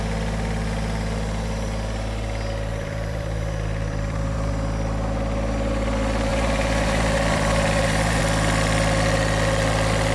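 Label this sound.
diesel engine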